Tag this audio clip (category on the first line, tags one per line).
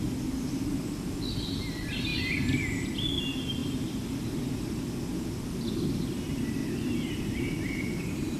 Soundscapes > Nature
field-recording
sound-installation
artistic-intervention
modified-soundscape
alice-holt-forest
phenological-recording
raspberry-pi
data-to-sound
soundscape
Dendrophone
natural-soundscape
weather-data
nature